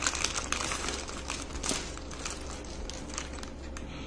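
A clear plastic packet crinkling as it is emptied, and small plastic LEGO bricks clattering and clicking out onto a wooden table in many quick, irregular ticks.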